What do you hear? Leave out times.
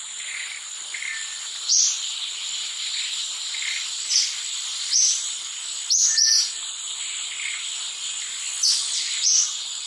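Forest ambience.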